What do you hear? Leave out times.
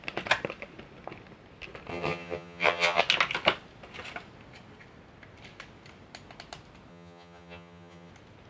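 Plastic packaging crinkling and crackling in handled bursts, with small clicks and rustles as a toy is pulled out of its clear plastic box.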